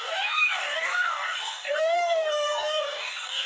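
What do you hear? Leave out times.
Several people shrieking, laughing and talking excitedly over one another in a small room, with high, sweeping squeals.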